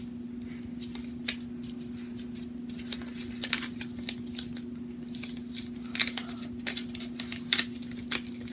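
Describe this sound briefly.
Origami paper being folded and creased by hand.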